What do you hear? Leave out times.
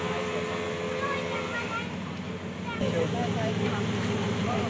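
Motor rescue boat engines running with a steady hum.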